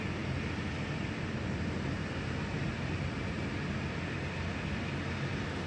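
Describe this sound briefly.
Steady mechanical drone with a low hum and a fainter high whine, unchanging.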